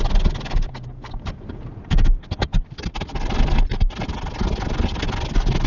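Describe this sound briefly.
Socket ratchet tightening bolts on a welded steel bed frame: irregular clicks and metal scrapes, with bursts of low rumble.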